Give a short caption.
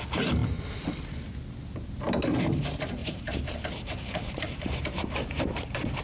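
A hand nut driver turning hex-head screws into the plastic water filter housing bracket.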